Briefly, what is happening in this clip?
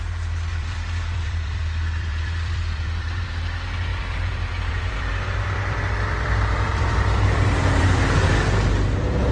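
Snowmobile engine running under throttle as it is driven back and forth over the snow, its pitch rising and falling with the throttle.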